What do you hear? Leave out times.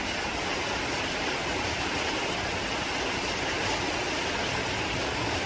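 A steady hissing rush.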